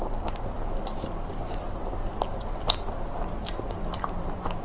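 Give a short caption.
A person chewing flaky laccha paratha with paneer tikka masala.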